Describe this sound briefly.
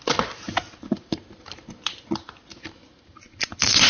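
A ceramic knife slitting tape and plastic film on a cardboard box. Plastic crinkles and tears in irregular bursts, with a few dull knocks of the box against the table.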